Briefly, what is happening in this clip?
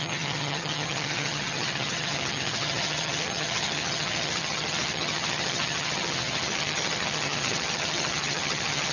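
Band sawmill cutting through a log: a loud, steady, harsh noise of the blade in the wood.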